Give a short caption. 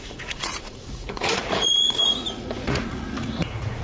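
Handling rustle and light knocks as a camera is carried through a doorway.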